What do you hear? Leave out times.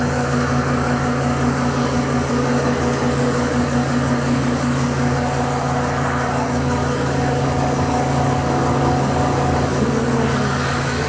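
Mobile crane's engine running steadily, heard from inside the operator's cab as an even hum.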